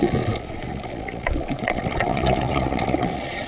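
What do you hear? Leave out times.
Underwater scuba breathing through a regulator.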